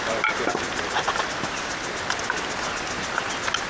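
Wooden parts of a Kermit folding chair knocking and clacking together as they are handled and fitted: one sharp knock about half a second in, then scattered lighter clicks.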